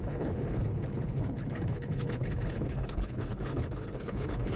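An automatic car wash scrubbing the car, heard from inside the cabin: cloth strips and water beat and slosh over the windshield and body. The noise is loud and steady, a deep rumble full of quick slaps and splashes.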